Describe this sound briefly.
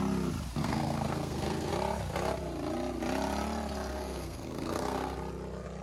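ATV engines revving hard as the quads push through deep muddy water, the engine pitch rising and falling with the throttle.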